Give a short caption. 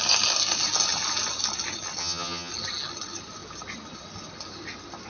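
Hot coconut-oil tempering of mustard seeds, shallots, curry leaves and dried red chillies sizzling and crackling on the surface of a fish curry just after being poured in. The hiss fades away steadily.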